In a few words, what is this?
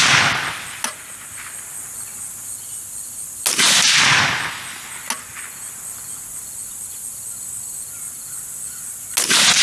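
rifle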